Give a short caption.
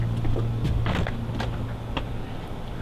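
A back door being opened and shut.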